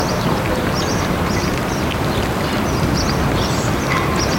Avenue Michel Crépeau, La Rochelle, France - Bassin des Chalutiers La Rochelle 8 am
P@ysage Sonore La Rochelle . awakening of ducks at 4'23 . Bell 8 am at 9'27 .
4 x DPA 4022 dans 2 x CINELA COSI & rycote ORTF . Mix 2000 AETA . edirol R4pro
Nouvelle-Aquitaine, France métropolitaine, France, 28 April